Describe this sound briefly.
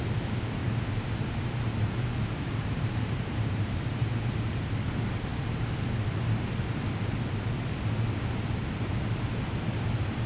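Steady underground rail station din: a constant low hum under an even hiss, with no change throughout.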